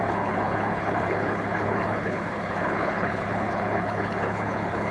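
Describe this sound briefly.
Fire engine's engine running steadily as it is heard at the pump panel, a constant low hum.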